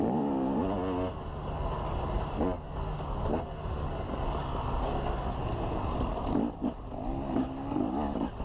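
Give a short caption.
Dirt bike engine heard from the bike itself, revving up and down as it rides a rough trail.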